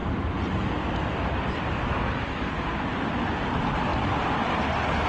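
Steady highway traffic noise, a continuous rumble and hiss of passing vehicles, growing slightly louder near the end.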